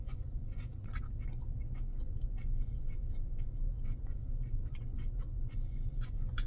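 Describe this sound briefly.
Close-miked chewing and mouth sounds of a man eating stir-fried shrimp, vegetables and noodles, with many small wet clicks scattered through, over a steady low hum.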